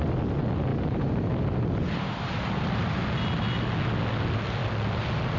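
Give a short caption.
KTM RC 390's single-cylinder engine pulling at high road speed, with heavy wind rush on the microphone.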